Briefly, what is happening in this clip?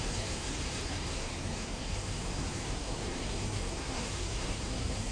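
Wet city street traffic.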